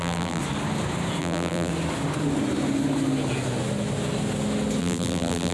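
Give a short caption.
Car engine running steadily.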